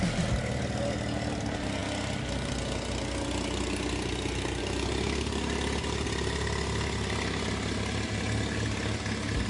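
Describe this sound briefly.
Homemade SAM tractor's engine running steadily at low speed as the small tractor is driven slowly across the yard.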